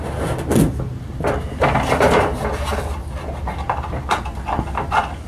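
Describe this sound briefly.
Hard plastic toy-jeep parts clicking and knocking irregularly as a steering column is pushed and worked into the body.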